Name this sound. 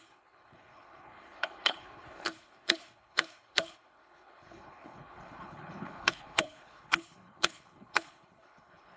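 mallet on axe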